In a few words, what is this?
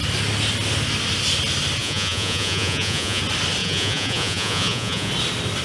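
pressure washer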